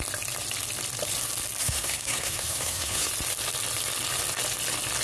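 Prawns frying in hot oil with sliced onions and garlic in a pan: a steady sizzle with scattered small pops and clicks.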